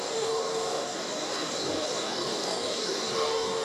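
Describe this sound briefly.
Mechanical whine of a radio-controlled construction model, starting and stopping in short spells as it is worked, over a steady background of many voices.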